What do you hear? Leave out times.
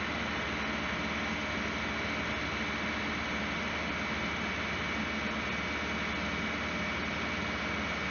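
Caterpillar 3208 diesel engine of a crane truck running steadily, with a constant high tone over the engine sound.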